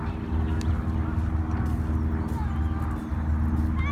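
A steady low droning hum, with faint distant voices.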